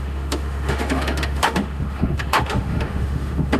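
Scattered sharp knocks and clanks of metal cowling panels and tools being handled on a helicopter's engine deck, over a steady low hum.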